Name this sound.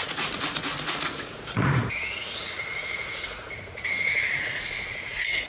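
belt grinder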